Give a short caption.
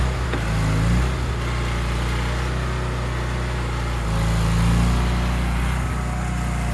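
Garden tractor engine running steadily while the tractor drives and works its front loader. The note dips and swells slightly now and then as the load changes.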